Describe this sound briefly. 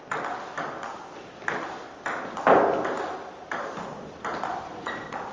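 Table tennis ball hit back and forth in a long rally.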